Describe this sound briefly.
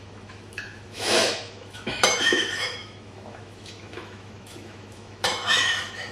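Metal spoons clinking and scraping on ceramic plates of soup during a meal, in short irregular knocks, some ringing briefly.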